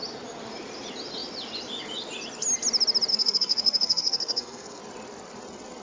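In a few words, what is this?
chirping calls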